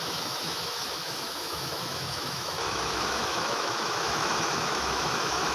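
Diesel engines of a Caterpillar E200 excavator and a tipper truck running steadily, growing louder about three seconds in.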